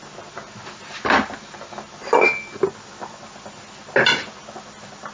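Kitchen clatter of cookware being handled: three sharp knocks and clinks, the second with a brief metallic ring, and a softer knock just after it.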